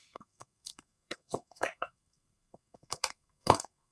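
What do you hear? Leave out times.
Irregular light clicks and knocks of things handled on a table, among them a mini chopper's plastic bowl and its motor head. It starts with two soft thumps.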